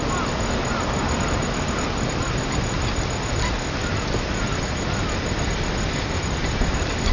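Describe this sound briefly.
A bird calls in short, arched chirping notes.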